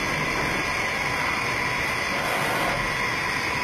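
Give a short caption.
The BT-40 spindle of a 1991 Mitsui Seiki VT-3A CNC vertical machining center spinning at high speed, a steady high whine with a fainter lower tone beneath it.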